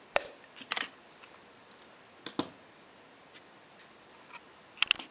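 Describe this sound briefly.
Antique metal pocket watches being handled: irregular sharp clicks and taps of the cases and their hinged lids.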